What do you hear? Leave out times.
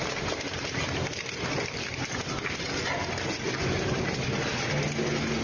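Heavy industrial crusher or shredder running under load, its engine droning steadily beneath dense, continuous crunching and cracking of material being broken up.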